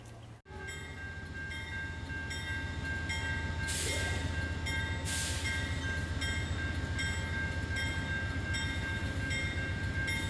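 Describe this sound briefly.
Grade-crossing warning bells ring steadily while an Amtrak GE P42DC diesel locomotive approaches. The locomotive's low engine rumble grows steadily louder as it nears.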